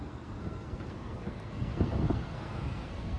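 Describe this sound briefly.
Wind buffeting the microphone.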